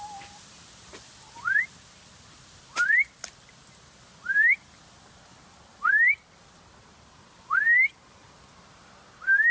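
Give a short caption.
A person whistling: a held note that steps down in pitch and stops, a short falling note.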